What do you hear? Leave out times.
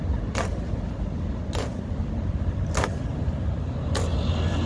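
Honor guard's boot heels striking the ground in a slow, measured march.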